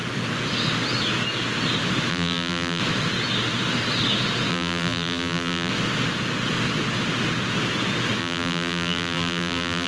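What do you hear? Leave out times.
Steady outdoor rushing noise, like wind or distant flowing water.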